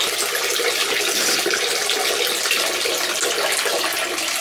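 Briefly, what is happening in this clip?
Water running and splashing as stinging nettle leaves are rinsed in a steel pot under a drum's tap and the water is poured off into a basin.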